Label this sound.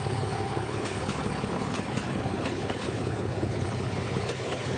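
diesel train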